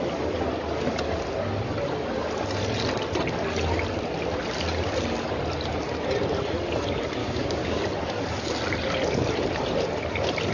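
Teochew meat puffs deep-frying in a wok of hot oil: steady sizzling and bubbling with many small crackles.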